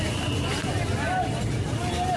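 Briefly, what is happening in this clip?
Ambulance siren over street noise and crowd voices. It rises and holds a tone, sweeps up and down quickly a few times.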